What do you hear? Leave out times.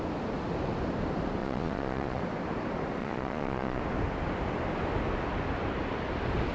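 Ocean surf washing steadily.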